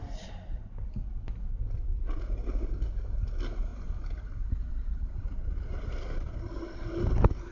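2014 Volkswagen Touareg TDI's V6 turbodiesel running under load as the snowbound SUV pushes against a bank of plowed snow, a steady low rumble. A sharp thud comes about three-quarters of the way through.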